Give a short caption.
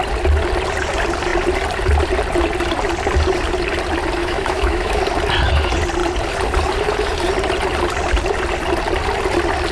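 Shallow rocky stream trickling steadily over stones.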